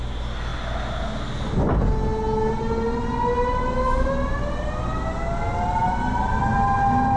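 Kyoto Subway Series 50 train's Mitsubishi GTO-VVVF traction inverter as the train pulls away: a steady low hum, a thump about two seconds in, then several whining tones that rise together in pitch as the train accelerates.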